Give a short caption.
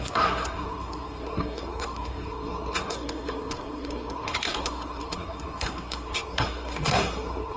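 Clicks and knocks of a Nissan 240SX clutch pedal assembly being handled and fitted back together, its metal pedal arm and steel bracket clacking against each other. A handful of sharp knocks come at uneven intervals.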